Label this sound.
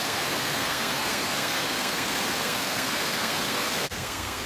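stream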